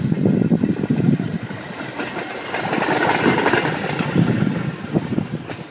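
Pedal-powered rail carts (vélorail) rolling along the track: a rattling clatter of steel wheels on the rails with many sharp clicks. It swells to its loudest about halfway through, then fades and cuts off suddenly near the end.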